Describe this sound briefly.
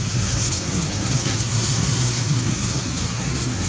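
Steady outdoor background noise: a low rumble under an even hiss, with a few faint clicks.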